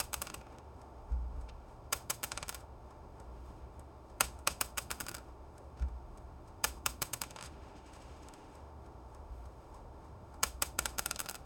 Sound effects > Objects / House appliances
PLASImpt-Blue Snowball Microphone, MCU Button, Drop Nicholas Judy TDC
A button being dropped.